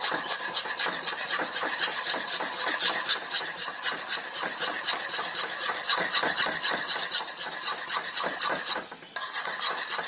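A spoon scraping rapidly round a metal kadai, several strokes a second, as butter is stirred melting over a low flame to make ghee. The scraping breaks off briefly about nine seconds in, then resumes.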